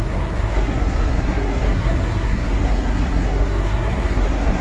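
Heavy diesel engine running steadily close by, a low, even sound with no change in speed.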